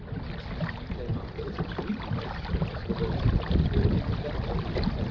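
Water lapping and splashing against a fishing kayak's hull, with wind buffeting the camera's microphone. A steady rushing noise that cuts in suddenly just after the start.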